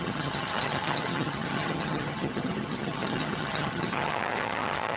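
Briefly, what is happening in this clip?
City street traffic noise, with vehicles running and a bus.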